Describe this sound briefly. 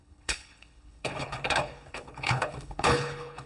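Hand work on an electrical consumer unit: a run of sharp clicks, knocks and clatter as breaker parts, packaging and screws are handled.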